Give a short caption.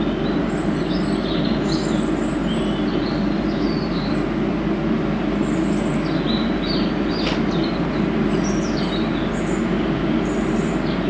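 Birds chirping in short, irregular calls over a steady low rumble of background noise.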